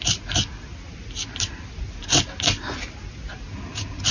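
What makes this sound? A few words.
marker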